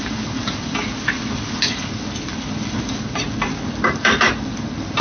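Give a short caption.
Mixed vegetables sizzling in a pan while being stirred with a utensil.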